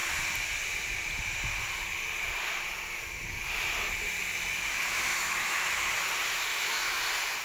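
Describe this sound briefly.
Water spraying from a garden hose's shower-head nozzle onto leafy plants and soil: a steady hiss that swells and eases a little as the spray is moved.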